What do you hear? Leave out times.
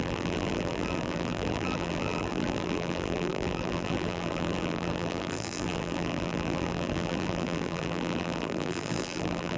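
Meitetsu 6000 series electric train heard from inside the driving cab, its running noise carrying a whine that falls slowly in pitch as the train slows for a station. A few sharp clicks come through along the way.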